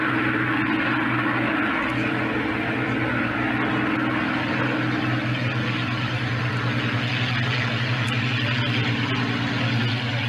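Two Spitfires' V12 piston engines running at high power on a formation takeoff roll, a steady deep propeller drone.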